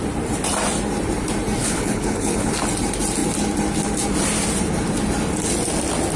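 A dry sand-and-cement bowl crumbling in the fingers, with fine powder and small lumps falling onto a pile of dry sand. Scattered small crunches and clicks run through a steady grainy hiss, with a sharper crunch about a second in.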